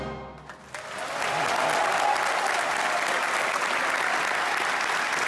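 An orchestra's final chord fades out over the first second. Then a large audience breaks into applause, which builds quickly and holds loud and steady.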